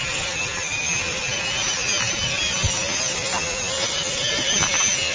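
Electric motor and gearbox of a 1/12-scale MN99 Defender RC car whining steadily as it drives over leaf litter, the pitch wavering slightly, with a few short clicks in the second half.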